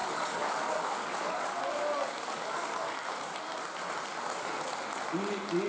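Audience applauding, a steady dense clapping, with a voice starting to speak over it near the end.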